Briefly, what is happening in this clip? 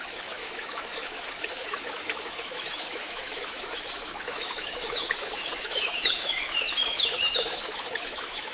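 Running water trickling steadily.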